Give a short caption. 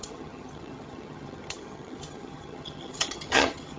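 Small metallic clicks and clinks from hand tools and metal parts as a timer relay is taken apart.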